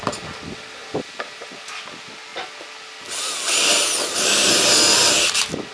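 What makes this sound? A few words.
power tool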